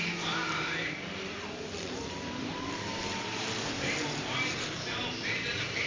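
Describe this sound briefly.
Several short-track race car engines running hard on an oval, their pitches rising and falling continuously as the cars accelerate, lift and pass.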